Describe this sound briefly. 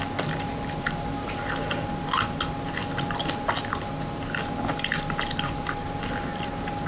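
Close-up sounds of biting and chewing a chocolate-coated ice cream bar: scattered small crunches and clicks from the hard coating and wet mouth sounds.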